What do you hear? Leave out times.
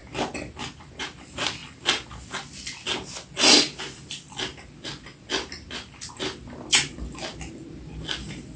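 A person chewing a mouthful of beef curry and rice up close, with irregular wet mouth smacks and clicks.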